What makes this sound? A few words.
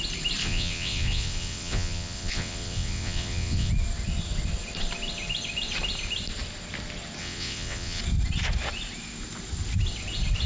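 footsteps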